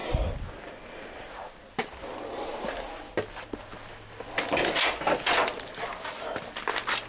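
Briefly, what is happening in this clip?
Footsteps scuffing and crunching over debris and broken drywall on the floor.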